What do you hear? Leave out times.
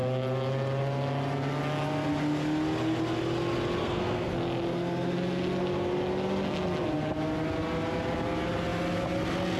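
Mazda Miata race car's four-cylinder engine heard from inside the cockpit under racing load. The engine note climbs and falls again and again with throttle and gear changes.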